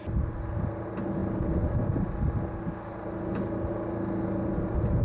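Portable generator running steadily, a constant engine hum, with wind buffeting the microphone.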